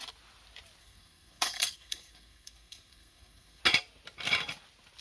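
Metal spoons and dishes clinking during a meal: a handful of scattered, separate clinks, the loudest pair near the end.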